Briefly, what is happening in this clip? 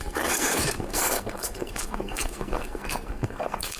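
Close-miked wet eating sounds from a man sucking in and chewing a chili-oil-dipped pork skin roll: thick smacking and slurping clicks throughout, with a few louder slurps.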